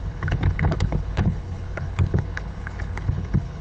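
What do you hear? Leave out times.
Typing on a computer keyboard: irregular keystrokes in short runs with pauses between them, over a faint steady low hum.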